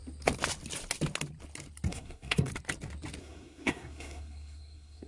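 Irregular knocks, clicks and clatter of gear being handled, densest in the first half, over a steady low hum.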